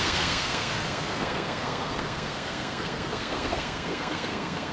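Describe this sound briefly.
Waterfall rushing steadily, heard up close at the top of the drop.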